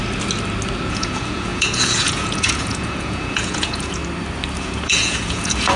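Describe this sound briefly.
Marinated fish strips being turned by hand in a wet marinade on a metal platter, with soft squelching and a few sharp clicks against the metal.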